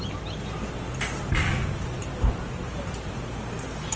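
Feta being crumbled and shaken out of its plastic tub into a plastic mixing bowl: a brief rustle followed by two soft knocks about a second apart.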